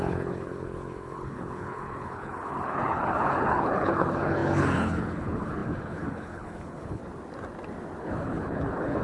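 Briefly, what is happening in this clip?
Motor traffic going past on the road.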